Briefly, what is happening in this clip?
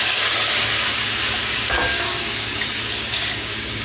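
Sofrito of tomatoes and peppers frying in oil in a pan.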